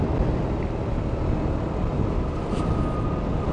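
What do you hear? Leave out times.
Honda Forza 250 (MF17) scooter riding at a steady speed: its single-cylinder engine running evenly under a steady rumble of wind and road noise.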